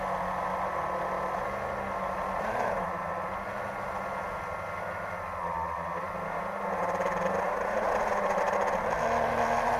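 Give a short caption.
A quadcopter drone's electric motors and propellers whining.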